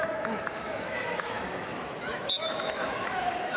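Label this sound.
whistle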